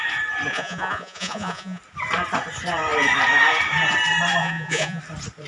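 Roosters crowing: one long crow trailing off about a second in, then another long crow lasting about three seconds.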